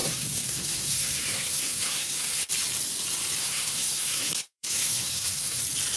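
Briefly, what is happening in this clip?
Garden hose spraying water onto a lawn, a steady hiss.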